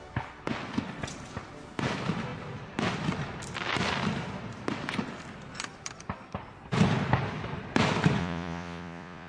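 Aerial fireworks display: shells bursting in a run of booms roughly a second apart, with smaller sharp pops and cracks between them. The loudest bursts come about seven and eight seconds in.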